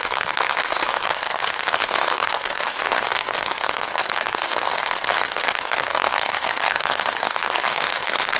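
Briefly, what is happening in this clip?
Steady, gentle rain falling: a soft, even hiss made of a dense patter of individual drops.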